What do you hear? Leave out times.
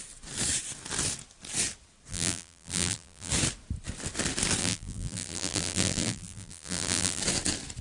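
Fingertips scratching and rubbing the fuzzy fabric face of a foam pad held right at a condenser microphone.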